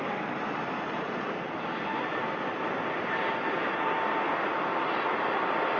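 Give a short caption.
Airbus A380-800's four turbofan jet engines running at taxi power as the airliner rolls past.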